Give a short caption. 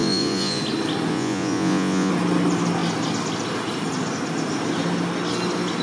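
Steady outdoor background noise with faint, short high chirps and clicks over a low steady hum.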